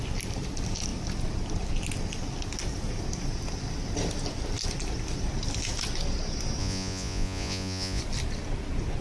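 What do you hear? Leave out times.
Skin being peeled by hand from a raw squid mantle, heard as scattered faint wet clicks and crackles over a low steady background rumble.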